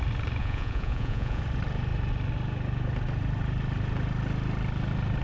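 A vehicle's engine running steadily while travelling, a continuous low drone with road noise and no change in pitch.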